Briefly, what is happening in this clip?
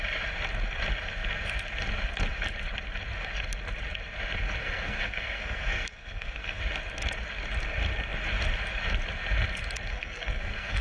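Dog sled runners sliding over packed snow: a steady, loud scraping hiss with scattered small clicks, over a low rumble of wind on the microphone.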